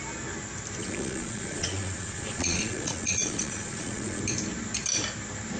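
Metal spoons and chopsticks clinking against ceramic plates and a soup bowl during a meal: a handful of short, sharp, irregular clinks, the loudest about two and a half and five seconds in.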